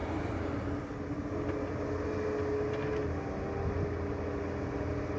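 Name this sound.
excavator engine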